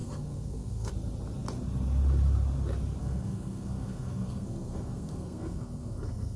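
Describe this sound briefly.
Close-up mouth sounds of biting into and chewing a boiled broccoli floret, with scattered sharp clicks over a low rumble.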